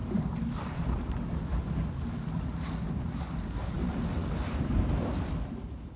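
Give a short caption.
Narrowboat engine running steadily.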